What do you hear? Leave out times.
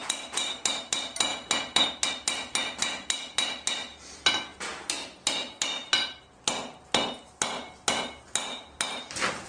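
Hand hammer striking red-hot iron bar stock on an anvil while forging a strap hinge.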